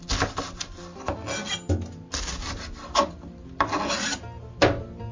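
Kitchen knife slicing through a halved onion onto a plastic cutting board: several separate cuts, roughly one a second, each a short rasping stroke, the sharpest one near the end.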